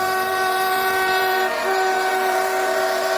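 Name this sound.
train horn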